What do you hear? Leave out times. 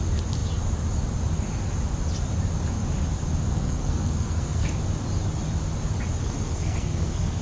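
Insects chirring steadily in a high, continuous trill, over a low rumble and a few faint scattered ticks.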